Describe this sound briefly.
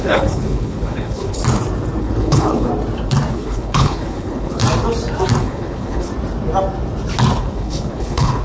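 A basketball bouncing on a concrete court in play.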